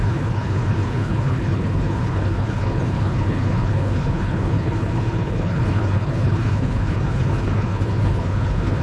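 Tractor engine running steadily under load while pulling a Massey Ferguson big square baler through straw, heard as a constant low drone from inside the cab.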